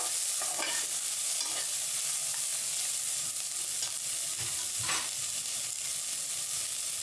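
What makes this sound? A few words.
frying onions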